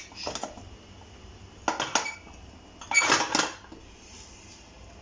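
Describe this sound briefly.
Pressure cooker lid being taken off and a steel ladle clattering and scraping against the cooker pot as cooked rice is scooped out. There are a few short metallic clatters.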